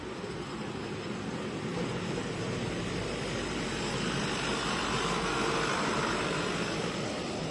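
Small tourist train passing close by on its narrow-gauge track: a steady running noise from its motor and wheels on the rails, growing louder to a peak about five and a half seconds in as the locomotive and passenger cars go past.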